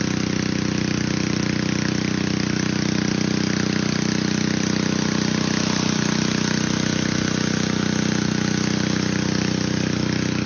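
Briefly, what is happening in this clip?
Pressure washer engine running steadily at one pitch, under the even hiss of water spraying from a 15-inch rotary surface cleaner working over a concrete sidewalk.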